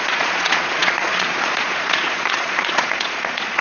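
Audience applauding, with many sharp separate hand claps standing out from the steady clapping.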